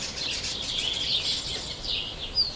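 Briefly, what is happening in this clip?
A chorus of many small songbirds chirping and singing continuously, with overlapping short trills and calls, over a steady low background noise.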